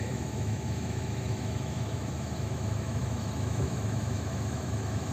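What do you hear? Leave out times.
Steady outdoor background noise with a faint low hum.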